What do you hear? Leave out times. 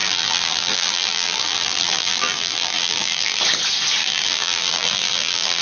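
Duck beaks deep-frying in hot oil in a steel wok: a steady sizzle with scattered sharp pops and clicks as a metal ladle stirs them.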